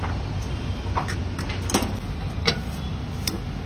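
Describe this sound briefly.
Cooking clatter at a stall.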